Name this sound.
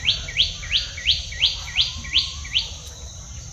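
bird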